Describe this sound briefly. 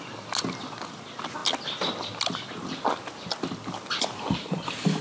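Close-up biting and chewing of firm green mango, a string of sharp, irregular crunches and mouth clicks.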